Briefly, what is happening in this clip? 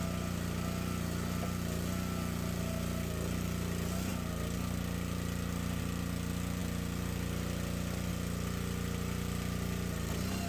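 Gravely 22-ton log splitter's small gas engine running steadily, its pitch dipping briefly several times as the hydraulic ram works under load, with a few sharp cracks as the ash rounds split.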